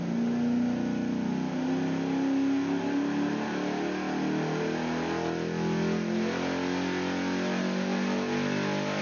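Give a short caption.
A 6.2-litre LS V8 with a cam, Holley Hi-Ram intake and headers, running under full load on an engine dyno, its revs climbing steadily from about 2,500 to about 6,600 rpm in a power pull.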